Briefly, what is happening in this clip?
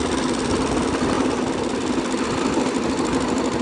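Small engine of a bamboo train (norry) running steadily as it carries the bamboo platform along the rails.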